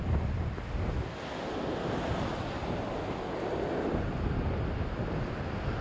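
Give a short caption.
Surf washing and foaming around a rock ledge, with wind buffeting the microphone.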